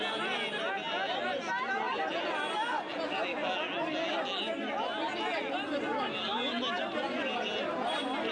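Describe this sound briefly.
A tightly packed crowd of many people talking at once: steady overlapping chatter in which no single voice stands out.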